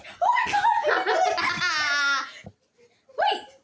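Girls laughing loudly and excitedly, with a long high-pitched squeal about two seconds in, then a brief pause before more voice near the end.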